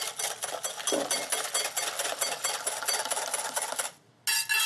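Wire whisk beating egg yolks in a glass bowl while hot cream is poured in, tempering the yolks for a custard: a fast, steady clatter of the wires against the glass. It stops about four seconds in, followed by two short ringing clinks.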